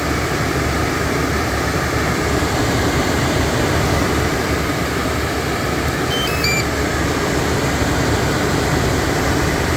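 Blower fan of a GCFIX 24V air-conditioner unit running with a steady rush of air, and a short run of beeps from its control panel about six and a half seconds in as the unit is switched off. The fan keeps running after the panel goes dark, the fault of a fan that will not turn off.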